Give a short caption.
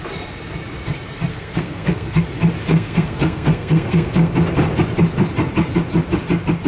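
Saxon VII K narrow-gauge steam tank locomotive (class 99.73–76) starting away.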